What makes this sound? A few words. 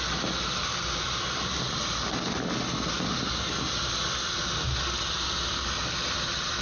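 soapy sponge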